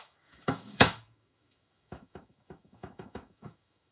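Sharp plastic clacks, the loudest about a second in, then a run of lighter taps. They come from a stamp ink pad's plastic case being set down and opened and a clear acrylic stamping block being handled and tapped.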